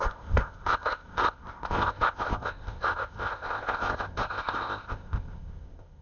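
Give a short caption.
Inside the cabin of a Ford Mondeo banger race car: engine running under a rapid, loud clatter of knocks and rattles as it drives.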